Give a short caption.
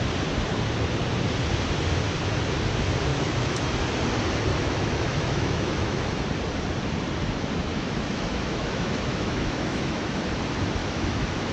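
Steady rushing of a mountain river and waterfall, an even wash of water noise without a break.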